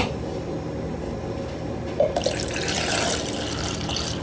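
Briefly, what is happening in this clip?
A few light clicks.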